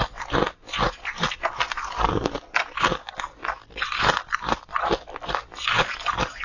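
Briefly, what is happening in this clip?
Close-up biting and chewing of ice cubes: rapid, loud crunching and cracking of ice between the teeth, in runs with short pauses.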